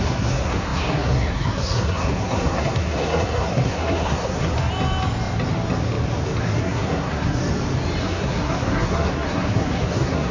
amostra gravada para video/projeção(ECCO/UFMT)
localizada no coreto da Praça Ipiranga
Centro, Cuiabá/MT - BRASIL
obs.: difusão de músicas e anúncios comerciais das lojas no entorno da praça